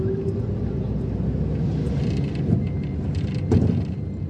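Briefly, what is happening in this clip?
Steady low rumble of a moving vehicle.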